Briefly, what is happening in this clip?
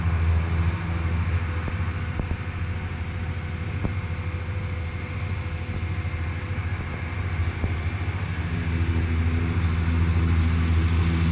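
Farm tractor engine running steadily with a deep hum.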